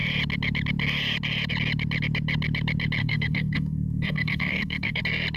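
Kingfisher nestlings in their nest burrow calling with a fast, rattling chatter of about six pulses a second, breaking off briefly about three and a half seconds in.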